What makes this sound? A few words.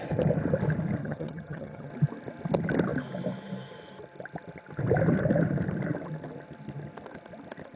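water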